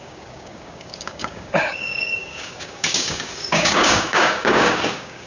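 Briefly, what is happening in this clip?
A bunch of keys jangling and clinking in repeated bursts.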